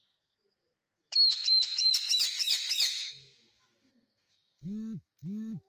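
Rose-ringed parakeet screeching: a quick run of loud, high, repeated calls, about four a second, lasting about two seconds. Two short, lower-pitched sounds follow near the end.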